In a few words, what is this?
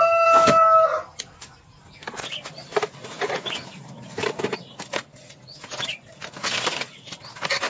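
rooster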